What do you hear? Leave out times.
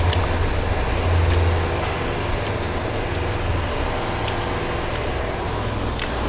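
Eating by hand from a steel plate: scattered sharp clicks and wet squishes of chewing and of fingers picking at food on the plate.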